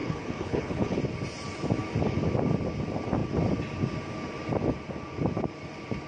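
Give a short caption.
Construction-site work noise: irregular knocks and clatter over a steady mechanical hum with a faint whine.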